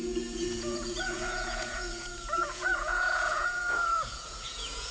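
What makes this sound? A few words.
rooster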